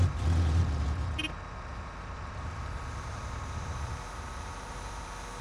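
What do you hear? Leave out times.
Motor vehicle engine running steadily.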